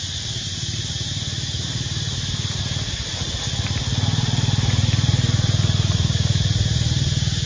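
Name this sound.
insects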